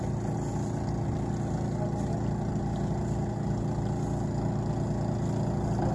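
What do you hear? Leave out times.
A small engine running steadily at constant speed under a steady hiss, from the rescue boat whose crew is hosing down a burning boat.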